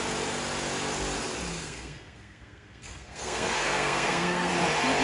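A motor vehicle's engine running with a steady hum. It fades away about one and a half seconds in and comes back up a second or so later.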